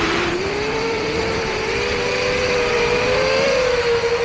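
FPV drone's motors and propellers whining steadily in flight, the pitch drifting slightly up and down with throttle.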